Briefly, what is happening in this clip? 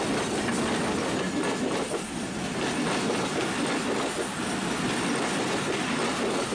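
A diesel-hauled passenger train passing close by.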